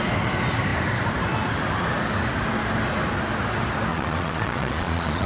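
Steady din of an indoor amusement park, with a spinning swing-arm ride running.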